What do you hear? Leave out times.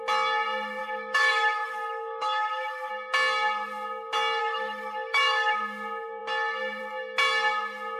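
Bronze church bell swinging under a motor-driven chain wheel.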